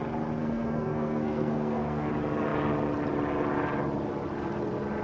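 An engine drones steadily, a hum of several pitched tones, shifting slightly in pitch about four and a half seconds in.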